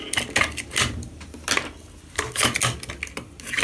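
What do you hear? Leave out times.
Coloured pencils being sharpened.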